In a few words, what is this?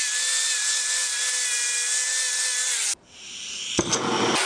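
gas torch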